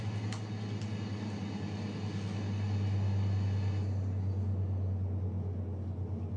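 A steady low hum, with a hiss over it that drops away about three and a half seconds in.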